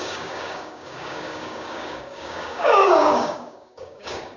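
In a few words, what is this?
breathing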